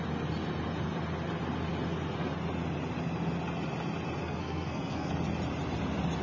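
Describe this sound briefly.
Shantui 90-ton mining dump truck's diesel engine running steadily under load while its hydraulic hoist raises the dump bed to tip a load of rock.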